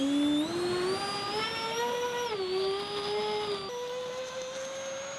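A 64 mm electric ducted fan whining at high speed. The pitch climbs as the throttle opens, sags briefly, then jumps to a steady higher whine about three and a half seconds in.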